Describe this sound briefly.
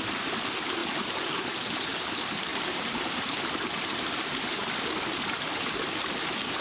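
Shallow rocky stream running steadily, water splashing and rippling over stones.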